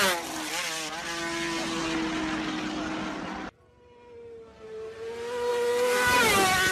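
Racing motorcycle passing at full speed close by, its engine note dropping sharply as it goes past and then trailing away. About three and a half seconds in, another racing motorcycle is heard approaching with a rising engine note and passes loudly near the end, its pitch falling steeply again.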